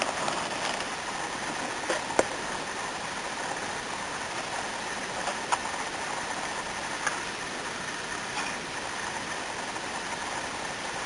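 Steady hiss of noise, with a few faint clicks scattered through it.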